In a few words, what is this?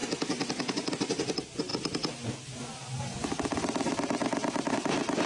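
dent repair hammer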